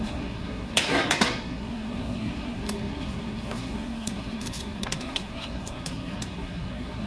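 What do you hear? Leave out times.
Metal hand tool clicking and clinking on a golf cart solenoid's terminal nuts and cable lugs as the cables are unbolted.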